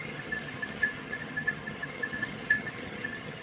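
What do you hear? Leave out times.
Small bells on hunting dogs' collars ringing with each stride as the dogs move through scrub.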